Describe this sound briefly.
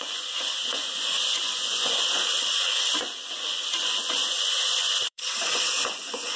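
Vegetables sizzling in hot oil and ghee in an aluminium pressure cooker while a spatula stirs them, with scattered clicks and scrapes of the spatula against the pot.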